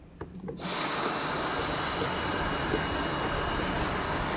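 Dyson cordless stick vacuum switched on about a second in and running steadily with a high-pitched whine and rush of air, sucking leftover coffee grounds and oily residue out of a coffee grinder's burr chamber.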